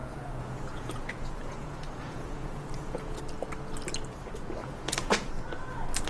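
A person gulping water from a plastic bottle, with a few sharp crackles of the plastic in the second half.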